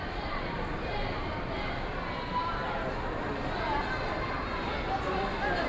Banqiao Station, Banqiao District - Soundwalk
From the square through the underground shopping street and the station hall, Went to MRT station, Binaural recordings, Sony PCM D50+ Soundman OKM II
Banqiao District, New Taipei City, Taiwan, 12 October 2013, 15:25